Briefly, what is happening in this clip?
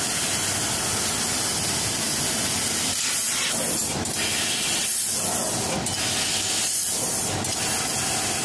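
Laser tube cutting machine cutting a round metal tube: a steady hiss of gas blowing from the cutting head.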